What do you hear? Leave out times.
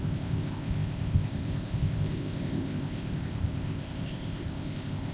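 Steady low rumble with a lighter hiss above it: outdoor background noise, with no calls from the monkeys.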